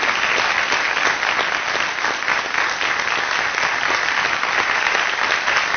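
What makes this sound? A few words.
applause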